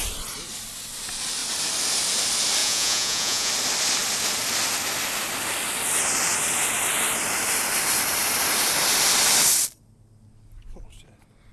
Firework Fuse
A fuse lit but not attached to anything in particular. Useful in tandem with other samples. Recorded using a Tascam DR-05x.